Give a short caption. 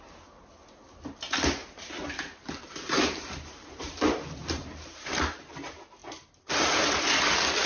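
Cardboard shipping box being opened.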